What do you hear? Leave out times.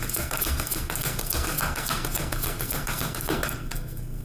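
Tarot deck being shuffled by hand.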